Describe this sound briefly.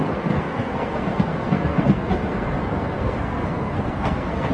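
Train moving through the station, its wheels clacking over rail joints and pointwork.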